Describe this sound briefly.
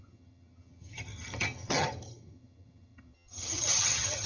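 Glass jars and kitchenware being handled.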